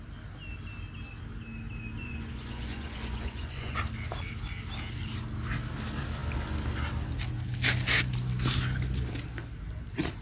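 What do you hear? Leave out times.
A dog breathing and sniffing close to the microphone.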